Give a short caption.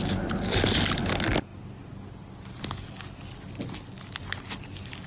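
Hands squishing and poking slime, with sticky crackling and clicking.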